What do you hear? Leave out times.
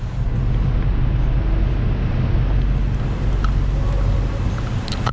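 Loud, steady low rumble of vehicle traffic and background noise, heard while walking.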